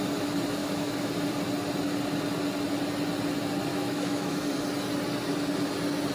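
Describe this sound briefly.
TIG welding arc on 18-gauge stainless steel at about 35 amps: a steady hissing buzz with a steady hum.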